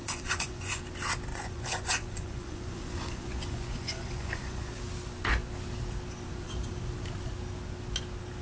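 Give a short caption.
Metal spatula scraping and breaking up pressed powder eyeshadow in its compact: a rapid, gritty scratching.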